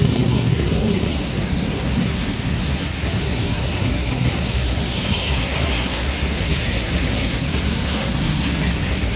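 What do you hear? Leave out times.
Steady city traffic on a rain-wet road: cars, motorbikes and a bus passing, engines rumbling low with tyres hissing on the wet asphalt, swelling and fading as each goes by.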